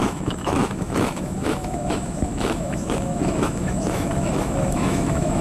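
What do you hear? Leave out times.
Crunching and chewing of a caramel-glazed Corn Pops Jumbo Snax cereal piece.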